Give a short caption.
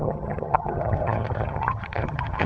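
Water noise: irregular rushing and gurgling with a heavy low rumble.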